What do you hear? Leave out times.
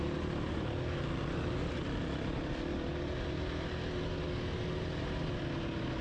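Dirt bike engine running at a steady trail-riding pace, heard close up from the bike itself, its pitch wavering slightly as the throttle rises and falls.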